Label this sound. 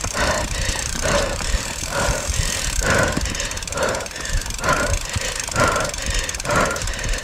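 breathing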